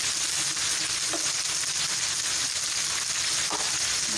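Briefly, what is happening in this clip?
Yam slices sizzling in hot vegetable oil in a frying pan, a steady hiss.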